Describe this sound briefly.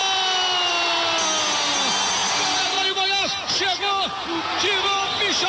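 Brazilian radio football commentator's goal call.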